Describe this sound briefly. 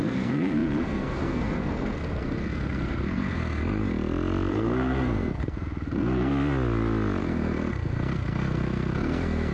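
Dirt bike engine being ridden hard, its pitch repeatedly climbing under throttle and dropping back through gear changes and off-throttle moments.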